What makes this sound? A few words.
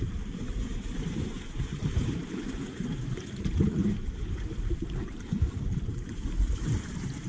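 ocean waves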